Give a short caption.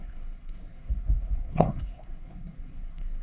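Underwater sound from a diver's camera.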